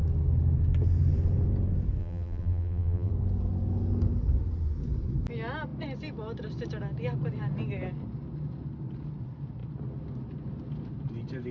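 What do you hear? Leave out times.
Car cabin rumble from engine and road.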